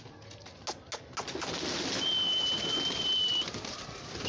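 A flock of domestic pigeons shuffling and flapping their wings as they are herded into a coop, with a few sharp clicks early on. Two long, steady, high whistle-like tones sound in the second half.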